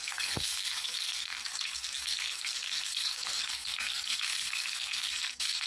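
Oil sizzling and crackling in a pan as a stuffed green bell pepper fries, a steady dense patter of tiny pops, with one soft knock under a second in.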